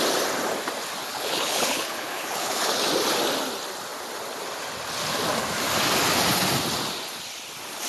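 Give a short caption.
Small waves breaking and washing up a pebble beach.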